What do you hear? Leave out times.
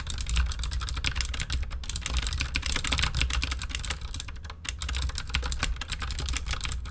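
Continuous typing at ordinary speed on a V60 Mini 60% mechanical keyboard with clicky Cherry MX Green switches, close to the microphone: a rapid, loud patter of sharp key clicks.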